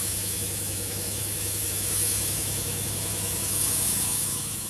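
Compressed-air paint spray gun spraying paint onto a car body panel: a steady hiss of air and atomised paint, over a steady low hum.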